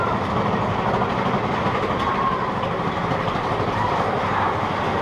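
Mine-train roller coaster running fast through a tunnel: a steady loud rumble and clatter of its wheels on the track, with faint wavering squeals over it.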